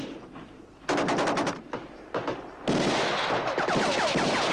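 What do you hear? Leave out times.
Automatic gunfire from an old war film's soundtrack.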